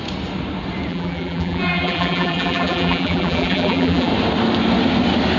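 WAP-7 electric locomotive and its express train running through the station at speed without stopping, a steady rumble of wheels on rails growing louder as it comes alongside. About one and a half seconds in, the locomotive sounds one horn blast lasting about a second and a half.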